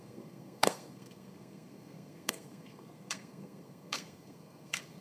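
Tomb guard's metal-tapped heels clicking on the stone plaza: one sharp click about half a second in, then four lighter, evenly spaced steps.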